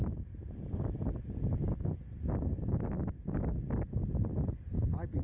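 Wind buffeting the phone's microphone, a loud uneven rumble that rises and falls.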